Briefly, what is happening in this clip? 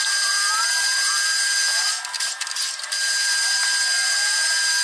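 Manual metal lathe running, a steady mechanical whine.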